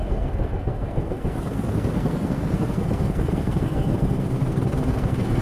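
Helicopter in flight: steady low rotor and engine noise with a fast pulsing beat.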